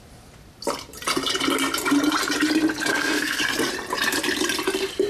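Rum and chopped vanilla beans poured from a blender jar through a stainless steel funnel into a glass jar, splashing and trickling. The pour starts about half a second in and runs for about five seconds.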